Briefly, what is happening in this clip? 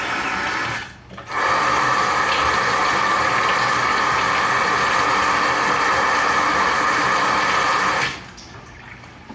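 Kitchen tap running into the sink in two spells.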